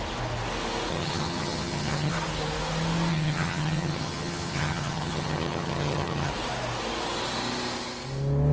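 Nissan Pulsar GTiR's turbocharged SR20DET four-cylinder running hard on a chassis dyno, a steady engine note under a wide hiss. About eight and a half seconds in it gives way to the engine heard from inside the cabin while driving, deeper and louder.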